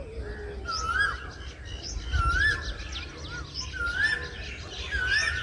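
Birds calling and chirping, one of them repeating the same short whistled phrase, rising then falling, about four times, over a low steady rumble.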